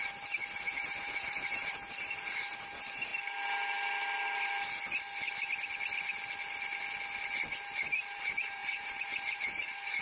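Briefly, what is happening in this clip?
Powered sharpening wheel running with a steady whine while the steel edge of a chipped Baccarat Damashiro knife is ground against its rim, a scratchy grinding noise as the chipped edge is ground back.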